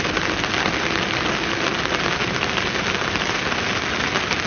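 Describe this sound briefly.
Steady rain falling, the individual drops heard as many small taps over a continuous hiss.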